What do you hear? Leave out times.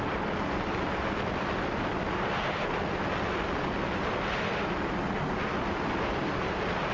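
DJI Phantom 2 quadcopter's four brushless motors and propellers humming steadily in flight, picked up by the GoPro mounted on it, with wind noise on the microphone.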